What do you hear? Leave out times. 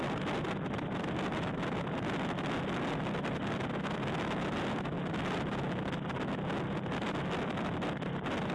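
Motorcycle engine running steadily at cruising speed under a thick rush of wind noise on the microphone, very loud throughout with no pauses or changes in pitch.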